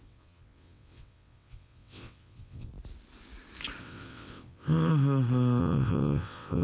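A man humming a tune in a low voice, holding steady notes that step up and down in pitch. It starts about four and a half seconds in, with a short break shortly after, after faint handling noise on the phone.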